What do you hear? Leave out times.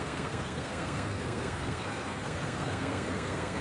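Steady rain falling, an unbroken hiss throughout.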